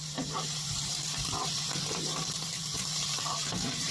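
Chopped vegetables sizzling in olive oil in a frying pan on high heat, with a steady hiss. A wooden spoon stirs them, scraping and clicking against the pan at irregular moments.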